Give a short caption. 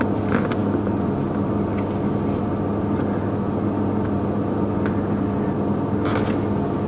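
Steady mechanical hum of a running motor, holding several tones without change, with a few faint clicks.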